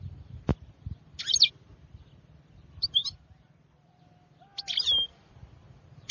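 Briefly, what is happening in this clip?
A small songbird chirping.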